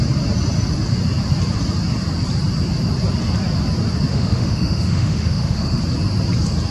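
Steady forest ambience: a continuous high insect drone with a steady low rumble underneath.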